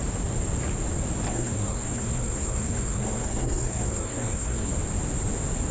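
A steady, high-pitched insect chorus droning without a break.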